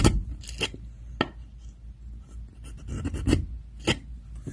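Wood chisel pushed down through a thin fruit-tree scion in a wooden jig, slicing the slant cut for a whip-and-tongue graft: a series of short, sharp cracks with some scraping of the steel blade against wood.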